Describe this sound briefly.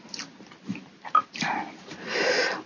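Close-miked eating sounds from a person eating hot noodle soup with wooden utensils.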